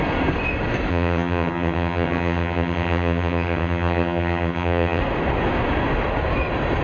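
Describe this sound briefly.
Freight train of ethanol tank cars rolling past close by: a steady loud rumble of steel wheels on the rails, with light clicking as the wheels cross rail joints.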